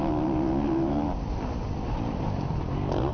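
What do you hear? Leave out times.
Motocross bike engine heard on board at racing speed, revving hard and dropping back again and again through gear changes and corners. Short knocks from the track are mixed in.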